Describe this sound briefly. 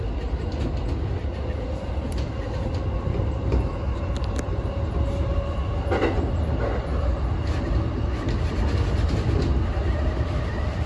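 E233-1000 series electric commuter train running on the rails, heard from the driver's cab: a steady rumble of wheels on track that grows slowly louder, with a faint whine that rises slowly in pitch as the train gathers speed.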